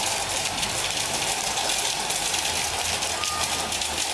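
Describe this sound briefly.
Steady, dense hiss of rain drumming on a metal building roof.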